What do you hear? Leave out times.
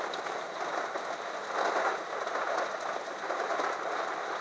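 Heavy downpour of rain, a steady hiss that swells and eases in waves.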